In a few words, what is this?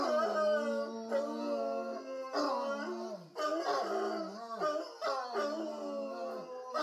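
dog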